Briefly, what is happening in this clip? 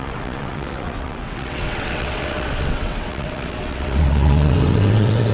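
Range Rover Sport SVR supercharged V8s accelerating away in city traffic.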